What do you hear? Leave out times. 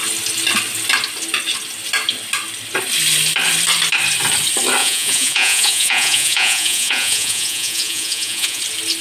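Chopped garlic sizzling in hot oil in a nonstick frying pan, stirred with a metal spoon that scrapes and clicks against the pan many times over a steady frying hiss.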